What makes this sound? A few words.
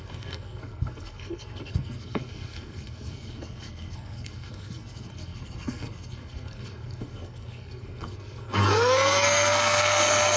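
vacuum cleaner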